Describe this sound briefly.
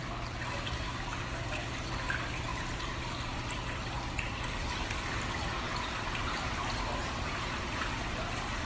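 Indoor water wall trickling.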